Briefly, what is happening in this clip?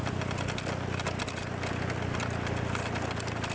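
A vehicle's engine drones steadily with road noise, heard from inside the moving vehicle.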